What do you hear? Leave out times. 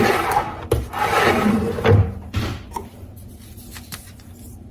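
Capsule coffee machine being loaded, with a series of clicks and knocks as its top is opened and closed.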